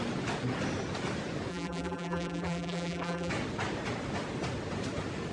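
Irregular light clicks and taps over a steady hiss at a wood-fired griddle where a large cassava bread is being worked with a woven fan.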